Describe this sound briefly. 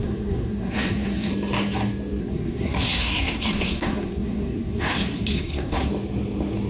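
Lemon juice squeezed by hand, trickling and dripping into a ceramic cup in irregular spatters, over a faint steady hum.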